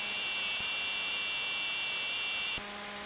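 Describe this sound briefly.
AM-demodulated audio from a software-defined radio tuned to the ultrasonic signal of a thermoacoustic brain-imaging receiver: steady hiss with high whining tones and a low hum that comes and goes.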